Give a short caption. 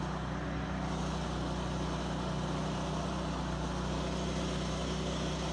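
John Deere riding lawn mower's engine running at a steady speed, heard close up from the seat.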